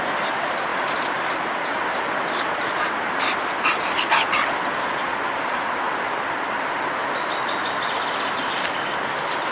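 A dog giving a few short, high yips and whimpers about three and a half seconds in, over a steady background rush.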